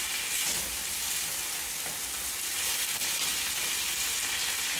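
Whole cooked beans sizzling in hot lard in a frying pan while a wooden spatula stirs and scrapes them, with a brief louder surge of sizzling under half a second in.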